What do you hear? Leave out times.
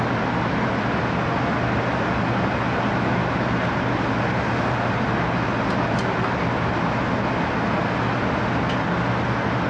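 Steady cabin noise inside an E5 series Shinkansen passenger car as the train moves slowly out of the station, an even rumble with a low hum and a few faint ticks.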